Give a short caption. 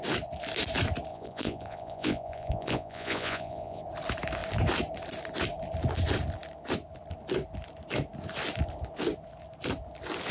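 Glossy slime being stretched, folded and squeezed by hand, giving dense runs of sharp crackling clicks and squishes.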